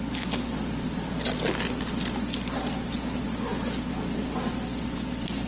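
Clear plastic wrap crinkling and crackling under a hand as it is pressed and smoothed around a horse's hoof over a setting adhesive patch. There are scattered short sharp ticks, and the loudest is a single click about five and a half seconds in.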